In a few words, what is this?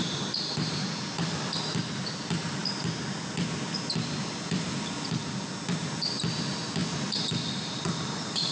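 basketball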